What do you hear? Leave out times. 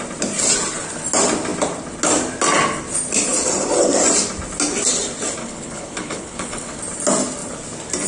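Metal spatula scraping and clinking against a black iron kadai as a thick curry is stirred, in irregular knocks and scrapes.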